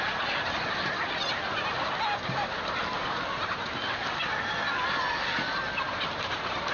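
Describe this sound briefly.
A large flock of chickens clucking and cackling without a break.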